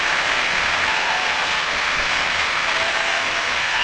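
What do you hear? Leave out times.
Concert audience applauding and cheering steadily, with a few short whistles.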